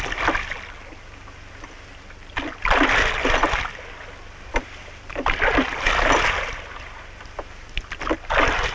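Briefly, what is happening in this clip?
Oars of a wooden rowboat pulling through the water.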